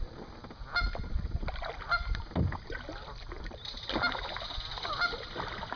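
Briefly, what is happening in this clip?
A flock of Canada geese honking over and over in many short calls, the alarm calling of geese on alert at an approaching kayak.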